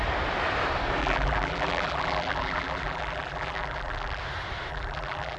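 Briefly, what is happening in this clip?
Airbus A380-800 jet engines running at low taxi power as the airliner rolls past.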